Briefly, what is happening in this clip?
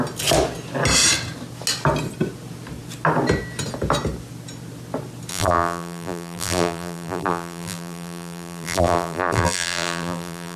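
Chinese cleaver chopping bell pepper on a plastic cutting board: irregular knocks of the blade striking the board, in short runs with pauses between.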